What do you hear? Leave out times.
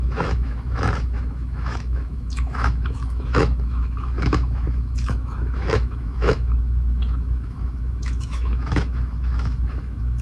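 A person biting and chewing ice dumplings.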